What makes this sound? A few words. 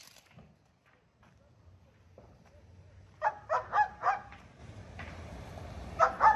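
firework fountain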